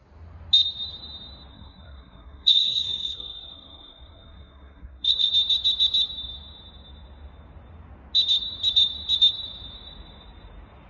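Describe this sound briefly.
Molten Blazza plastic referee whistle blown in a string of shrill, single-pitched blasts: single short toots, quick double and triple toots, a fluttering trill and a long blast, each echoing off the empty stadium stands. The last blast, blown about 50 m away, is quieter.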